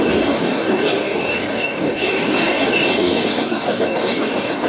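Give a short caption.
Freight cars of a long train rolling past close by: steady rumble of wheels on rail with clickety-clack over the rail joints and a thin steady high-pitched squeal.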